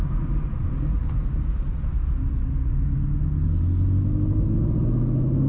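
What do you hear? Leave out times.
2016 Shelby GT350's 5.2-litre flat-plane-crank V8, with long-tube headers and a straight-piped exhaust, running under way.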